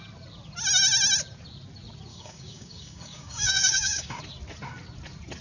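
Newborn goat kid bleating twice: two short, high, quavering calls about three seconds apart.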